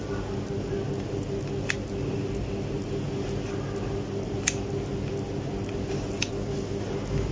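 Three short, sharp clicks of buttons pressed on a small infrared remote control for an RGB LED strip, spaced a second or two apart, over a steady low hum.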